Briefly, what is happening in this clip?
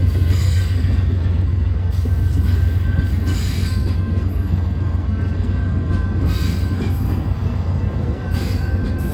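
Amtrak passenger train's horn sounds a short chord blast.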